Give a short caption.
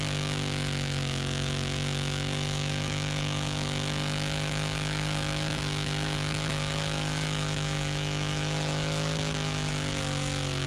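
Modified garden pulling tractor's engine running hard under load while pulling a weighted sled.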